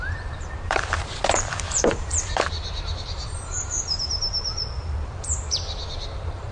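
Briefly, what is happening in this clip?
Songbirds chirping and trilling in short, high, falling phrases over a low steady rumble of outdoor background noise.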